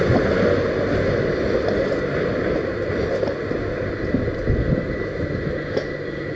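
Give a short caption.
Steady running noise of the small vehicle carrying the camera as it travels along the street, with wind on the microphone and a faint steady high whine.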